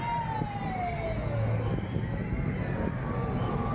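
A siren tone winding down in pitch over about two seconds, then a steadier siren note near the end. Under it runs the low, steady running of a tractor engine towing a float, with crowd noise.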